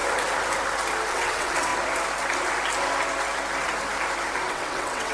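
Crowd applauding in a sports hall, the clapping easing off gradually.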